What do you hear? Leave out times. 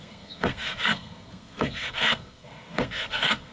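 Dough being worked by hand on a floured wooden board.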